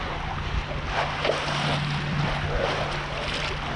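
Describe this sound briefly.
Water rushing and splashing against a sailboat's hull while it moves under sail, with wind buffeting the microphone and a low steady hum underneath.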